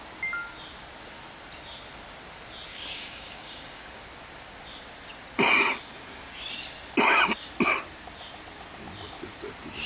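A person coughing: one cough about five and a half seconds in, then two more close together just under two seconds later, over a faint steady outdoor hiss with a few faint chirps.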